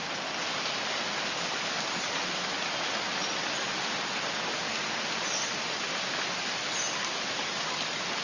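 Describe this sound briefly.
Steady rain, an even hiss with no breaks or changes in level.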